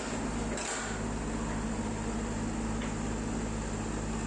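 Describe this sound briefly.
JCB excavator's diesel engine running steadily under hydraulic load as the bucket digs and lifts soil.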